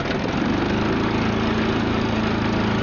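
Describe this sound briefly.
Stels ATV 300B quad bike engine running steadily as the quad is ridden over snow.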